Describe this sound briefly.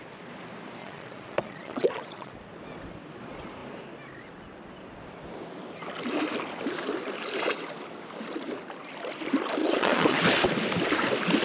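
Shallow surf sloshing and splashing close to the microphone, with wind on the microphone.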